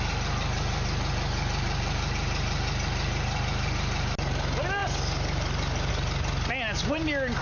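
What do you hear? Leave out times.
Ford AA doodlebug tractor's four-cylinder Model A flathead engine running steadily at idle.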